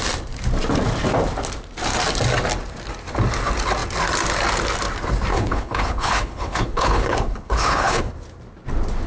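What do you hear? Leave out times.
Foil wrapper of a Panini Phoenix football card pack crinkling and tearing as it is opened, with cards rustling and rubbing as they are handled. Faint, irregular crackles and rustles.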